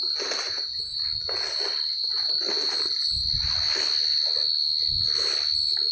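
A steady, high-pitched insect chorus drones without a break. Over it come rustling steps through grass and brush about once or twice a second.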